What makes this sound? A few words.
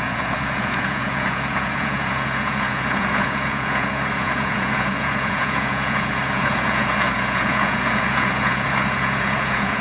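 tractor engine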